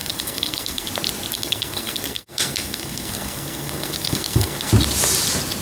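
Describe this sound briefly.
A chipmunk chewing pomegranate seeds close to the microphone.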